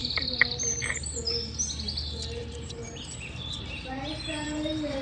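Small birds chirping and trilling, with a few light clicks in the first second or so.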